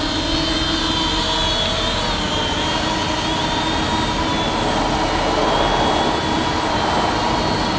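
Eachine E58 pocket quadcopter's motors and propellers whining steadily, a hum of several tones whose pitch wavers slightly as the throttle shifts.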